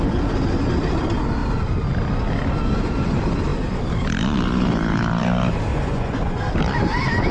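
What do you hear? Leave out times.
Stark Varg electric motocross bike's motor whining at speed, its pitch rising and falling with the throttle, over a steady rush of noise.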